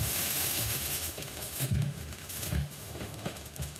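Clear plastic packaging bag crinkling and rustling in the hands as a squishy toy is handled out of it, with a few thumps near the start, about two seconds in and a little later.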